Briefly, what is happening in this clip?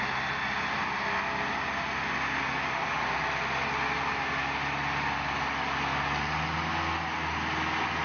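Farm tractor's diesel engine running hard under load as it tries to drag a trailer full of soil out of wet mud.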